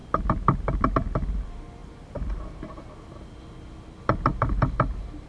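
Thin wooden stick stirring and tapping in a plastic paint palette well while mixing paint: two quick runs of sharp clicks, one about half a second in and another later on, each about six clicks a second.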